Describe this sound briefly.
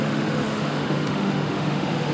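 Electric RC aerobatic plane, an Extreme Flight Laser with a Motrolfly brushless motor and 13x7 Xoar propeller, buzzing in flight, with city traffic hum underneath.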